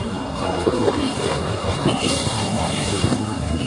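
Steady rumble of a moving city bus heard from inside the cabin, with a couple of short high beeps, one about two seconds in and one near the end.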